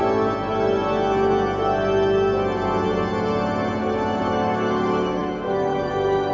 Mariendom, Neviges, Germany - Organ at the end of the church service
Organ at the end of the church service celebrating the end of a silesian "Mother Anna Pilgrimage"
27 July 2009, 15:31